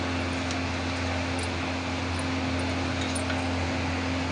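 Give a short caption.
A steady low mechanical hum with a hiss over it, like a running fan.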